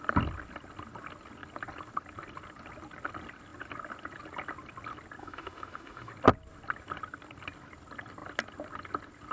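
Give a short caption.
Paddle strokes in lake water: a paddle dipping and splashing, water dripping and trickling, with a few sharp knocks.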